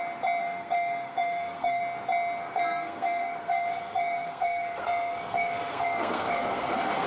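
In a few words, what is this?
train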